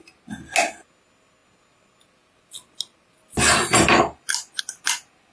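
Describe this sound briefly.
Clicks, taps and light scrapes of small steel parts handled and pressed together while a wooden-handled screwdriver is reassembled: a coil spring fitted into its steel sleeve and a ball bearing pressed into the handle end.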